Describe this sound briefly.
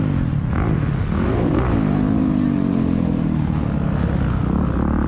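Motocross dirt bike engine revving hard and easing off again and again as the rider works the throttle and gears around the track.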